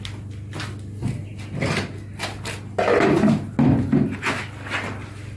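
White plastic poultry drinker being handled and turned over after filling with medicated water: scattered plastic clicks and knocks, with a burst of handling noise past the middle and a sharp knock about four seconds in.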